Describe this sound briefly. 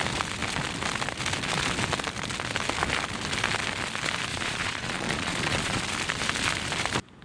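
Heavy rain pelting a thin tent flysheet, heard from inside the tent, a dense, steady patter.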